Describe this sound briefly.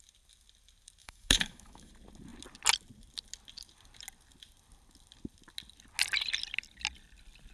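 Underwater sound through a diving camera: water noise with scattered sharp clicks.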